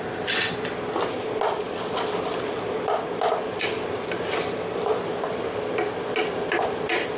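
Wooden spatula stirring a thick onion-and-masala mixture in an open pressure cooker, knocking and scraping against the pot in irregular clicks over a faint steady hum.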